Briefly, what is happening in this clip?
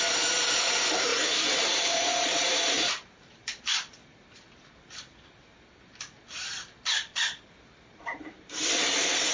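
Handheld power drill boring into aluminum: a steady high motor whine that runs in long stretches.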